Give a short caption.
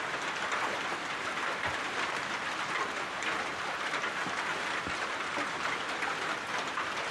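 A few rustles and sharp clicks of a plastic tent tarp being handled.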